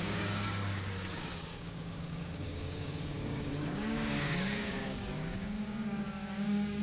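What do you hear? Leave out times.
Several tuned 50cc two-stroke off-road scooters racing around a dirt motocross track.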